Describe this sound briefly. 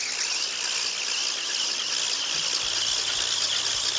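Radio-controlled car doing a burnout on asphalt. After a few short throttle blips, its tyres spin and squeal under a motor whine that climbs slowly in pitch.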